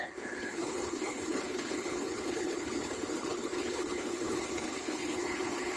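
Capresso burr grinder's electric motor running steadily as it grinds coffee beans, a constant drone.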